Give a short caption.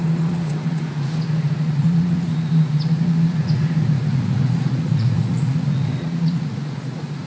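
A raccoon gnawing at a pumpkin's rind, small scattered clicks and scrapes from its teeth, over a steady low hum.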